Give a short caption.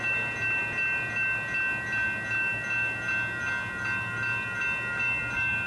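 Railroad crossing signal bells ringing steadily, with evenly repeated strikes, over a low hum.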